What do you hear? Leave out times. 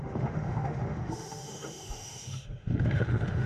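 Scuba diver breathing through a regulator underwater.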